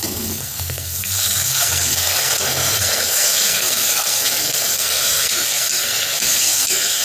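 Fried spice paste sizzling in hot oil in a pan as water is stirred in for the gravy, the sizzle growing louder about half a second in. A spatula scrapes and ticks against the pan now and then.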